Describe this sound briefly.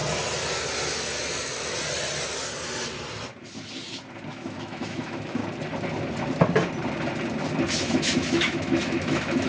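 A gas torch hisses steadily on molten sterling silver in the crucible.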